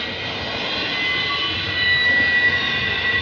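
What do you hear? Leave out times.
Double-stack intermodal freight train's container cars rolling past: steady rumble and clatter of wheels on the rails, with several high ringing tones held over it.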